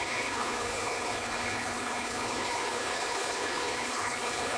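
Tractor engine and Hayes 2.4 m flail mower running steadily while the flail rotor cuts thick, long grass. It is an even mechanical noise with a constant whine on top.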